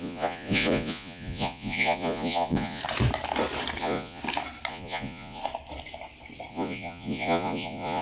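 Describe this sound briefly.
A dog licking whipped cream out of a ceramic bowl: irregular wet licks and smacks, in quick runs.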